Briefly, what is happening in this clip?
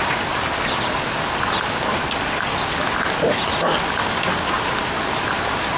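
Five-week-old English springer spaniel puppies giving scattered short yips and squeaks as they play, over a steady faint hiss.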